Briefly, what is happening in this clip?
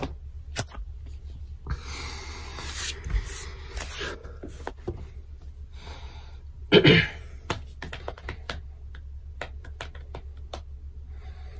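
Breathing after push-ups, with the rustle of clothing and an exercise mat and scattered small clicks as the body shifts and hands rub the knees.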